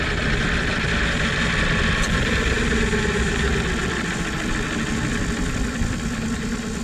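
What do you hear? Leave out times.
Electric motor, gears and main rotor of an Align T-Rex 700E RC helicopter spooling down after landing, the whine falling steadily in pitch and fading.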